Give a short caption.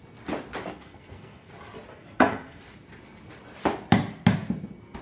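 Household furniture being knocked and shifted.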